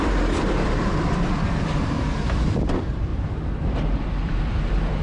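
Hummer H2's 6.0-litre LS V8 idling with a steady low rumble, a rev settling back to idle right at the start. A single thud about two and a half seconds in.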